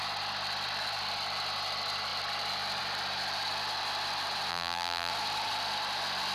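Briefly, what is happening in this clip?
Foton Lovol TE254 wheeled tractor's diesel engine running steadily under load while hauling a loaded trailer up a steep climb.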